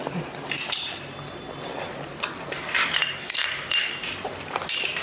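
Metal spoons clinking and scraping against small ceramic bowls as several people eat, in irregular sharp clinks.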